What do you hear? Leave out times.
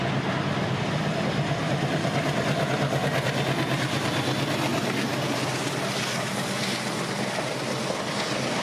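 Twin ALCo WDM-3A diesel locomotives, with 16-cylinder ALCo 251 engines, chugging under power as they pass.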